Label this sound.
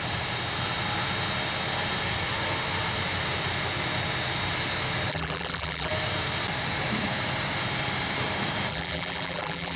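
angle grinder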